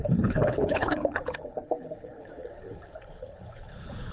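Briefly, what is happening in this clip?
Scuba diver breathing through a regulator underwater.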